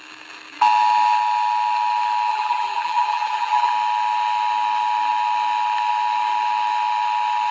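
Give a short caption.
Emergency Alert System two-tone attention signal, a steady pair of pitches just under 1 kHz, played through an emergency radio's speaker during a monthly test.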